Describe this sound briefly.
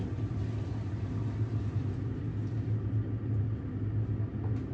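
Steady low electrical hum of an induction cooktop and its cooling fan running under a pot of vegetable broth as it heats.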